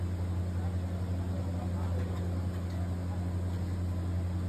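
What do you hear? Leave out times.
A loud, steady low machine hum that stays unchanged throughout.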